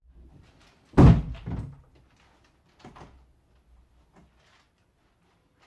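Bedroom door banging shut: two heavy thumps about half a second apart, a second in, then a lighter knock about three seconds in, followed by faint rustling.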